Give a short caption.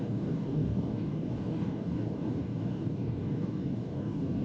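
Cabin noise inside a Southwest Boeing 737 in flight: the jet engines and the air rushing past the fuselage make a steady, loud, low rushing noise with a faint even hum running through it.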